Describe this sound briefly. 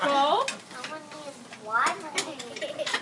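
A dog's paws and claws knocking and clicking on the rungs of a stepladder as it climbs, a handful of separate sharp knocks.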